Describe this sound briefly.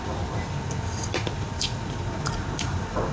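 Close-up eating sounds of a person biting, chewing and sucking meat off goat bones: wet mouth smacks and sharp clicks scattered throughout.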